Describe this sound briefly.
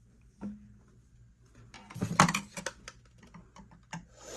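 A small brush scratching at lint in a sewing machine's bobbin area, in short irregular strokes.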